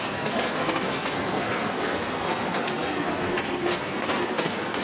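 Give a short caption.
Open-top hopper cars of a freight train rolling steadily past, a continuous rumble of steel wheels with a rapid clatter of clicks as they run over the rail joints.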